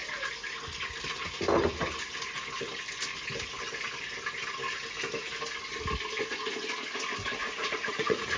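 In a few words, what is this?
frying meat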